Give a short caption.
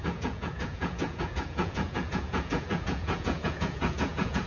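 Ex-GWR 57xx 0-6-0 pannier tank steam locomotive chuffing towards and past, its exhaust beats growing louder as it nears.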